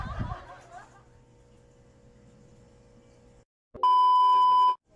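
Television test-pattern tone: a loud, steady, high beep about one second long, starting about four seconds in and cutting off sharply, used as an editing transition over colour bars.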